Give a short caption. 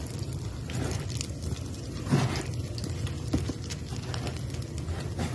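Hands pressing and rolling an egg-dipped chicken croquette in breadcrumbs on a plate: soft crunching and rustling of the crumbs, with a few light knocks.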